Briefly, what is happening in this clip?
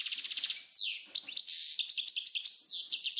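European goldfinch singing.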